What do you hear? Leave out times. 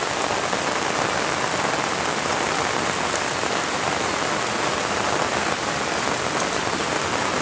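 Heavy rain falling steadily.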